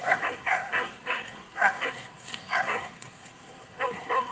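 A dog barking: short, high yaps repeated in quick groups of two or three.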